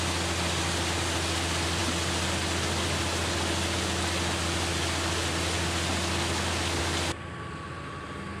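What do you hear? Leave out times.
Tractor engine running steadily to drive a 16-inch centrifugal flood pump, over the rush of water belching out of the discharge hose.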